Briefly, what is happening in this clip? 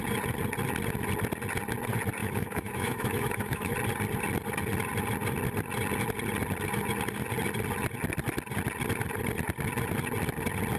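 Loud, continuous wind rushing and buffeting over the microphone of a camera fixed to a flying-fox zipline trolley running at speed.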